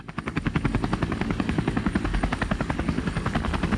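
A rapid, even pulsing, about eight or nine beats a second, like a rotor chop. It fades in over the first half second, with a faint steady high whine under it.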